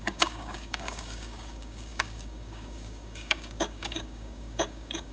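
Light clicks and taps of hard plastic as a hand presses and handles a Playskool Big Frank talking toy, irregularly spaced, with near silence between them.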